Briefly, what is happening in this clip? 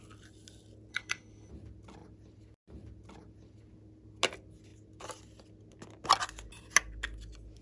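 Hands handling small plastic toy containers.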